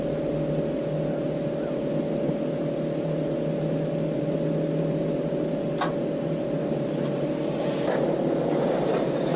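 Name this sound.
motor hum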